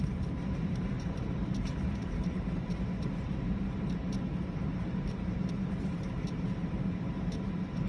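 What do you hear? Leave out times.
Steady cabin noise of an Airbus A319 taxiing: a low, even rumble from the jet engines at taxi power and the cabin air.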